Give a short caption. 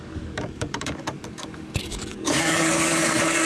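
Power drill with an Allen bit spinning out screws.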